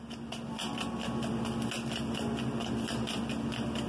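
A deck of tarot cards shuffled by hand, hand over hand: a steady run of small, irregular clicks and flicks as the cards slide over each other.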